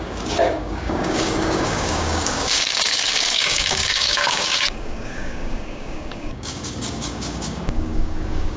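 Panko-breaded fish pieces sizzling as they deep-fry in hot oil, loudest in the middle of the stretch. A single knock of a knife on a wooden cutting board comes near the start, and short clicks follow near the end.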